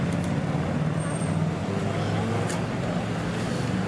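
Busy street traffic noise, with the low, steady running of a nearby double-decker bus engine and passers-by talking.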